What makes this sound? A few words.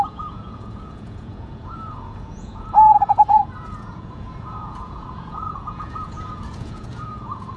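dove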